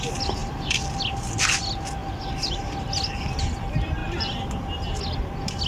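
Birds chirping: many short, high calls, several a second, over a low background rumble and a faint steady tone.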